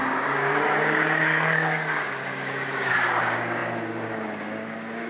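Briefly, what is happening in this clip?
Mercedes-Benz 190 engine revving up and down over and over as the car slides in circles through snow, with a hiss of spinning tyres and thrown slush.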